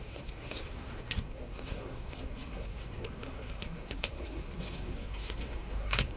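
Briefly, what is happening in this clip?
Stack of football trading cards being flipped through one at a time in the hands: faint sliding of card against card, with scattered light clicks as edges snap, a few of them sharper.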